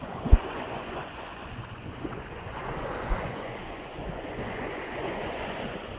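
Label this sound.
ocean waves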